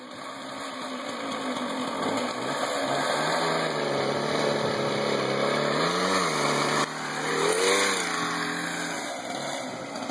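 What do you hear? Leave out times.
98cc two-stroke lawnmower engine on a homemade petrol mobility scooter running under way as it rides up, passes close and pulls away.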